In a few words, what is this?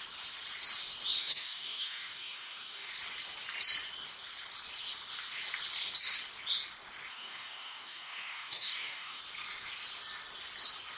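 bird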